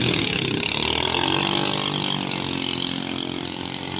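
Engines of racing outrigger bancas running at full throttle as the boats launch and speed away, loudest in the first couple of seconds and fading as they pull off into the distance.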